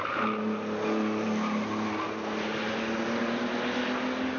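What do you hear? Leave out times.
BMW E46 M3's straight-six engine and aftermarket exhaust under hard acceleration, the engine note climbing steadily with the revs. There are two such runs.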